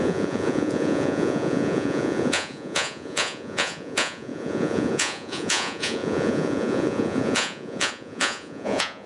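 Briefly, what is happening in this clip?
Hand hammer striking red-hot truck spring steel on a swage block as it is forged into a tomahawk head.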